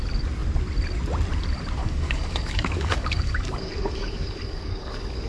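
Wind rumbling on the microphone, with scattered small clicks and splashes. A high, short chirp repeats about twice a second and turns into a steady high tone a little past the middle.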